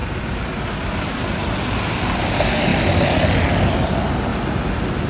Sound effects > Vehicles
car rain 14
car, engine, rain, vehicle